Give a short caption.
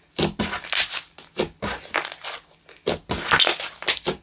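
Glossy slime being kneaded, stretched and squeezed by hand, giving an irregular run of sticky squelches, crackles and sharp little pops, some much louder than others.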